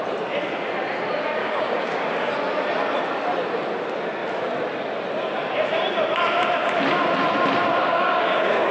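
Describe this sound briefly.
Boxing crowd shouting and cheering.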